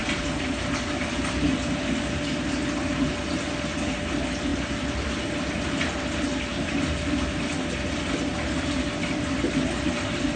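Aquarium filter running: water splashing and trickling steadily into the tank, with a faint steady hum under it.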